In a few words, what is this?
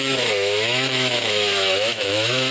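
dirt bike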